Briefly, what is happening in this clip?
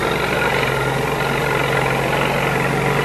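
Farm tractor engine running steadily at an unchanging pitch.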